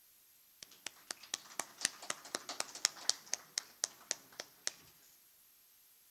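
Audience applauding for about four seconds. One clapper close to the microphone stands out at about four claps a second over the rest of the room. The applause starts about half a second in and dies away.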